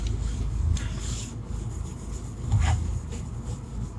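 Rubbing and rustling handling noise over a low steady rumble, with two brief louder scrapes about a second in and again a second and a half later.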